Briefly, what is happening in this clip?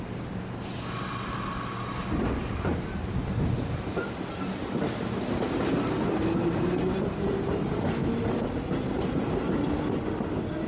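An R62A subway train on the 1 line pulling out of the station and picking up speed. Its wheels clack over the rail joints, and the motor whine rises as it accelerates.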